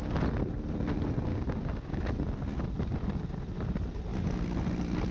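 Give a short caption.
Off-road buggy's engine running as the buggy drives, its note rising and falling with the throttle, with wind rumbling on the microphone.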